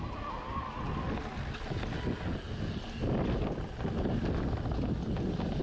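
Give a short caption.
Wind buffeting the microphone on a moving mountain bike, a gusty low rumble, with frequent knocks and rattles from the bike over rough ground.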